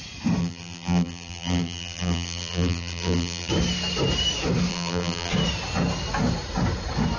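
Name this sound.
steam locomotive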